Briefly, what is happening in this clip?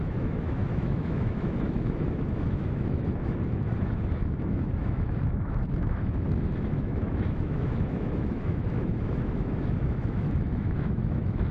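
Airflow rushing over the microphone of a camera on board a model glider in gliding flight: a steady wind noise with no clear motor tone.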